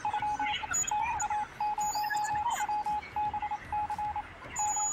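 Electric buzzer of a buzz-wire steady-hand game sounding one high beep tone that cuts in and out many times in short, uneven stretches. Each beep marks the metal loop touching the wire and closing the circuit.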